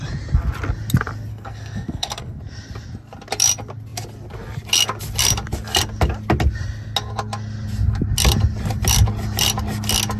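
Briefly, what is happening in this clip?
A half-inch ratchet clicking in runs of quick strokes as it turns the cartridge oil filter housing cap on the 3.5 L V6, over a steady low hum.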